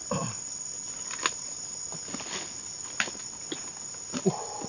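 Steady high-pitched chirring of forest insects, with a few light sharp clicks and faint rustles from close handling.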